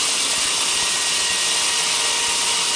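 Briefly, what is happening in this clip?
Band sawmill running steadily, its blade ripping a teak beam lengthwise into a squared post.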